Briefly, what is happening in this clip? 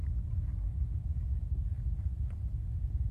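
Wind buffeting the microphone: a loud low rumble that wavers in level, with a few faint clicks over it.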